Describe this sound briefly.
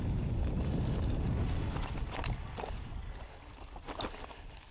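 Mountain bike rolling along a dirt singletrack: a steady low wind rumble on the handlebar microphone with tyre noise over dirt and leaves, and occasional clicks and knocks from the bike.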